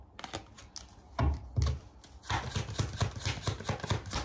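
Tarot cards being handled and shuffled: a couple of soft knocks, then from about halfway through a quick, irregular run of light clicking flicks.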